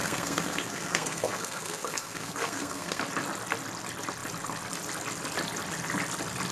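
Fish curry bubbling at the boil in an open pan, a steady watery sizzle with small pops, while a wooden spatula stirs it around the middle.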